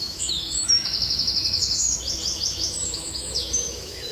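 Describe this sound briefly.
A chorus of many birds calling at once.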